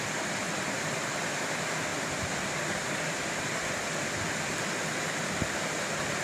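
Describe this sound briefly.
Steady, even background hiss like a fan or air conditioner.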